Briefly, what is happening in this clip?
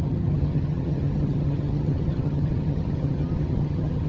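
Steady cabin noise inside an Airbus A321-231 airliner descending on approach: a deep, even rumble of airflow and its IAE V2500 engines.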